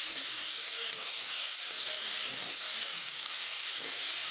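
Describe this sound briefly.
Food frying in hot oil in a cooking pan, with a steady loud sizzle as it is stirred.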